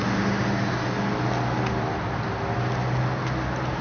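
Steady low hum of motor vehicle engines and road traffic, with a few faint clicks.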